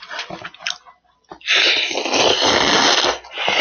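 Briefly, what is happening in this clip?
Close-miked eating.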